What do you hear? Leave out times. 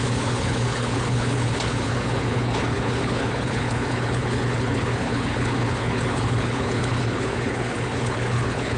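Microwave oven running with a steady electrical hum while cooking bacon, with a few faint pops from the bacon inside.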